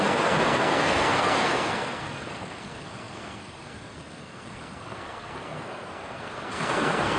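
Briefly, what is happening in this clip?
Small waves breaking and washing up a sandy beach, swelling and fading.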